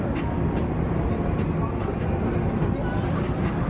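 Busy city street noise: steady traffic with voices of passers-by.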